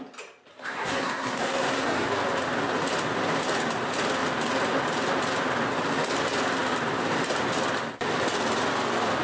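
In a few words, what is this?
lawnmower engine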